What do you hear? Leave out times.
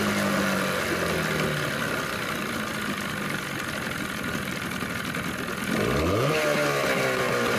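1998 Johnson 9.9 hp two-cylinder two-stroke tiller outboard running with its lower unit in a barrel of water.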